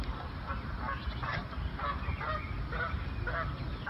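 Geese honking across the water, short calls repeated about twice a second, over a low rumble of wind on the microphone.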